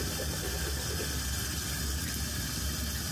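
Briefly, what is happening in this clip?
Bathroom sink tap running in a steady stream.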